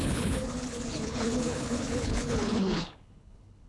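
Insect buzzing in a wavering whine that cuts off suddenly about three seconds in.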